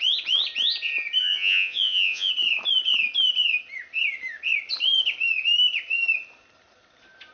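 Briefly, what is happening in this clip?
Chinese hwamei (wambi) singing.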